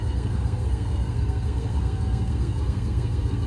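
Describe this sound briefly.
GE C36-7 (ND5) diesel locomotive's 16-cylinder engine idling with a steady, deep pulsing rumble.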